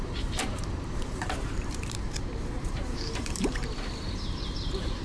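Small wet splashes and drips with scattered short clicks of close handling, over a low steady rumble; a faint wavering whistle, like a bird, about four and a half seconds in.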